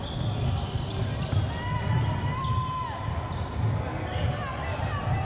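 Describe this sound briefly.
Game sounds of a basketball being dribbled and bounced on a hardwood gym floor, with players and spectators calling out, echoing in a large hall.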